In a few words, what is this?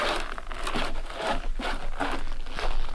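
footsteps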